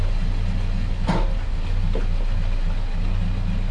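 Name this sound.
tractor engine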